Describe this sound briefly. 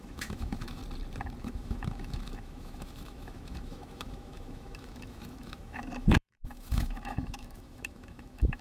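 Irregular clicks, taps and knocks from hand work on an old car seat while fitting a new seat cover, scattered unevenly with a few louder knocks.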